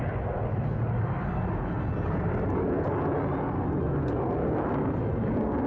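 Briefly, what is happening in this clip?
Mitsubishi F-2 fighter flying past, the jet noise of its single turbofan engine loud and continuous.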